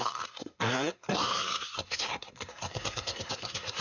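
Glossy black rubbery covering squeaking as it is squeezed and rubbed against the foot: two drawn-out squeaks that rise and fall in pitch, then a fast creaking run of about nine pulses a second.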